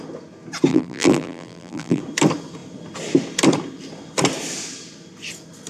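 Hand-lever cold pressure welding machine clacking as its handle is pumped back and forth, the dies gripping and upsetting the wire ends to butt-weld a thin wire. About ten sharp metallic clacks, often in pairs, roughly one stroke a second.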